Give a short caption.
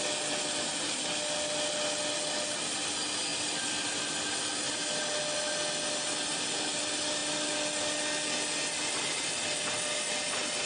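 Four-spindle CNC wood router carving a wooden panel: high-speed spindle whine mixed with the steady noise of the bit cutting the board.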